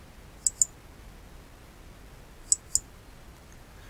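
Two computer mouse clicks about two seconds apart. Each is a quick press-and-release double tick.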